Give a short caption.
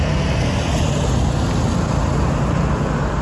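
Steady low vehicle rumble.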